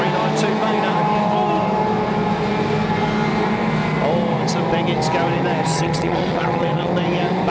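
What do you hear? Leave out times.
A pack of banger racing cars running and revving together, several engines heard at once, with short sharp high-pitched noises scattered through.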